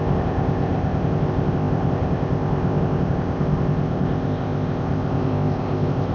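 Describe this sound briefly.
Steady engine and tyre noise of a moving car, heard from inside the cabin.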